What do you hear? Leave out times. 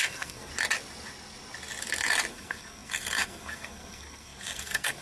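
Hook knife slicing thin shavings out of the bowl of a lime-wood spoon.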